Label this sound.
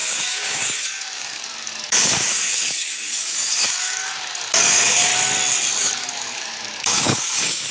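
miter saw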